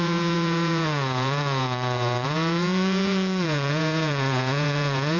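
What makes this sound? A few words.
chainsaw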